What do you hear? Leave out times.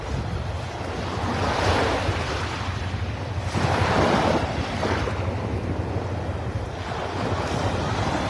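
Small Gulf of Mexico waves washing up a sandy shore.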